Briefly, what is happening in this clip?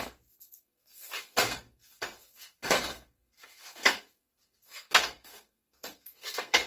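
Hardtack biscuits, baked hard for half an hour, being flipped over one by one by hand, each knocking down onto the baking sheet.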